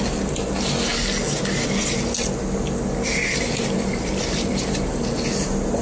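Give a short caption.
Close-up eating of a fried egg roll.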